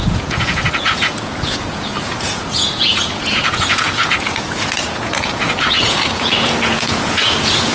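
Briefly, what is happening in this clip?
Seven-week-old puppies chewing and crunching on a whole raw chicken, the bones cracking in many sharp clicks, with high-pitched chirps and squeaks throughout.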